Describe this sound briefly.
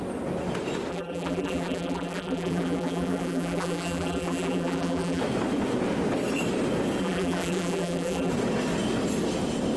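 PKP Cargo ET22 six-axle electric locomotive running past, with a steady rumble, wheels clicking over rail joints and points, and short thin wheel squeals. It grows a little louder as it comes close.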